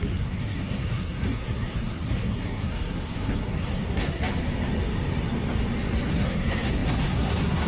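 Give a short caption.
Freight train wagons rolling past, wheels rumbling over the rails with scattered clicks from the rail joints.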